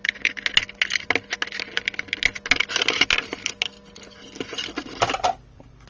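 Plastic housing of a cholesterol analyser being handled and prised apart: a rapid run of sharp clicks and knocks of plastic parts against each other and the bench, which stops about five and a half seconds in.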